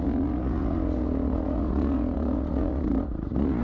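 2019 Honda CRF450RX's single-cylinder four-stroke engine revving hard up a loose, rocky hill climb, the revs rising and falling as the throttle is worked over the terrain. Near the end the pitch swoops down sharply a couple of times.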